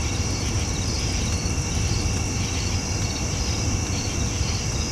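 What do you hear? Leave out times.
Chorus of night-singing insects: a steady high trill with a regular chirping pulse over it, above a low steady rumble.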